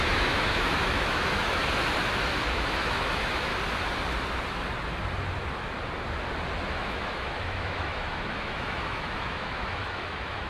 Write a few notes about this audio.
Walking through the alley, Fireworks and firecrackers, Temple fair